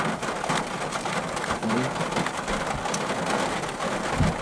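Rain pattering on a vehicle's windscreen and roof, heard from inside the vehicle, with a low thump near the end.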